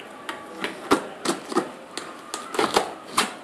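Irregular sharp clicks and knocks of a tape-wrapped parcel being handled and worked at with a knife to cut it open.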